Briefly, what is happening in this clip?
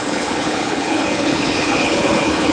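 Electric motor of a classic Mini's power-operated fabric open roof running as the roof closes.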